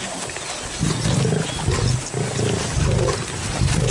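African lions growling as they crowd over a buffalo carcass and feed, the sound of feeding rivalry at a kill. The growls are short and low and repeat in quick succession from about a second in.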